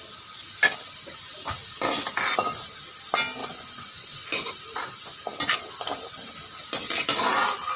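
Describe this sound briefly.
Metal ladle stirring and knocking against a metal wok while peas and carrots sizzle in hot oil.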